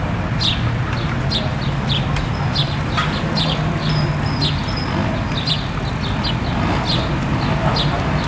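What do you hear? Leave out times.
City street traffic.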